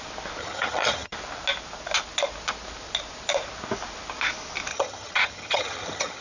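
Sharp, irregularly spaced clicks and snaps, about a dozen, the loudest about a second in, as a milling vise's spindle is turned with a torque wrench. The unoiled vise snapping under low torque.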